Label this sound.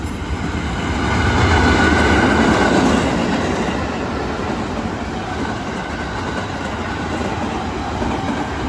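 electric train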